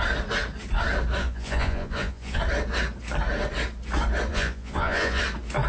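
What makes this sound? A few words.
breathing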